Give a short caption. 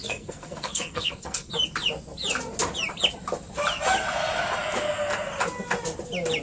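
A flock of roosters and hens clucking and calling in a pen, over rapid, high, short peeping throughout, likely from a chick.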